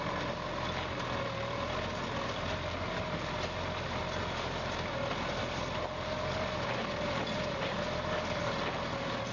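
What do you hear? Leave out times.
Belarus MTZ-82 tractor's four-cylinder diesel engine working steadily under load, pulling a three-bottom mounted plough through frozen, snow-covered soil, with a steady whine over the engine noise.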